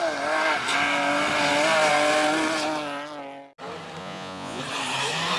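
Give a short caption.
Rally car engines at full throttle.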